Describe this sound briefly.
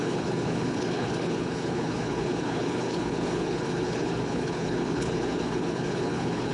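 Steady mechanical hum, even in level throughout, with a few faint soft clicks.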